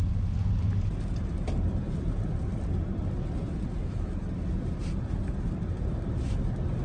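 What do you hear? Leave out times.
Road noise inside a moving car on a rain-wet highway: a steady low rumble of tyres and engine.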